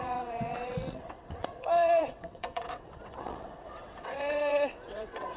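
Young voices shouting three long, drawn-out calls, with a few sharp knocks between them.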